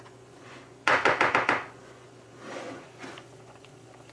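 A quick run of about half a dozen sharp knocks in under a second, a kitchen utensil rattling against the rim of a pot of boiling pasta shells as the shells are poked down into the water. A softer scrape and a single click follow.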